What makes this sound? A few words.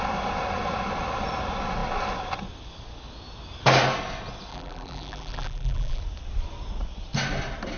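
lighter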